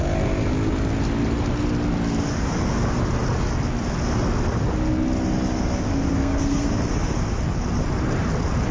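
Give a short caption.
KTM 690 SMC R's single-cylinder engine at full lap pace, its pitch rising and falling again and again as it is run up through the revs and shifted, under heavy wind rush on the onboard microphone.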